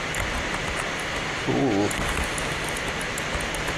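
Steady background hiss of a desk microphone, with a short hummed 'mm' from the speaker about halfway through and a sharp mouse click just after it.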